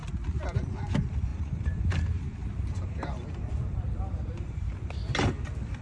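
Bottled drinks and packs being set down in an SUV's cargo area: a few scattered knocks and clinks, the loudest near the end, over a steady low rumble.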